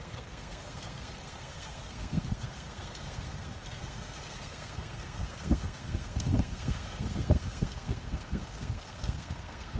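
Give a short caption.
Small diesel locomotive of a sugar cane railway running slowly with a rake of cane bins, a steady low engine rumble.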